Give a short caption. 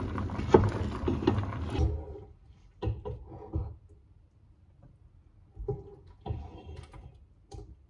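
Rice boiling hard in a stainless saucepan on a gas burner.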